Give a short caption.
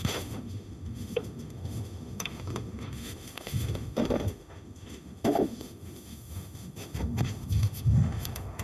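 Scattered handling noises: light clicks, taps and rustles.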